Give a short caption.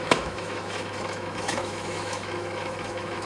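Axminster CO micro lathe starting up and running steadily.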